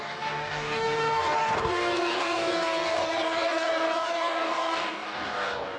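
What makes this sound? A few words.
engine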